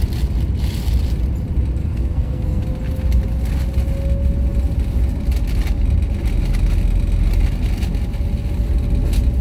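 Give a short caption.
A passenger ferry's engines running under way, with a deep steady rumble and a drone that slowly rises and falls in pitch as the ferry pulls away and turns.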